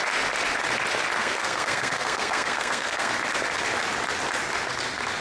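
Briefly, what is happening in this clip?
Audience applauding.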